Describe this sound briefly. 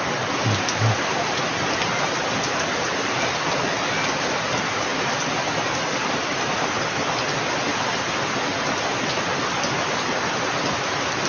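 Steady heavy rain falling, the drops spattering onto standing floodwater and foliage in a continuous even hiss.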